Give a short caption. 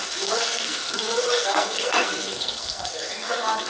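Prawns sizzling in hot mustard oil in an aluminium kadai as a slotted metal spatula scoops them out. Several sharp metal clacks and scrapes of the spatula.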